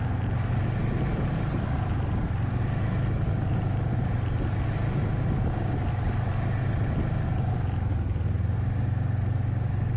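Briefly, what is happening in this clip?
Ski-Doo Expedition snowmobile engine running at a steady cruising pace, heard close from the sled itself as a steady low drone.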